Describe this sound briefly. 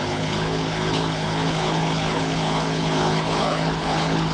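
Handheld percussion massage gun running against a person's back, a steady motor hum.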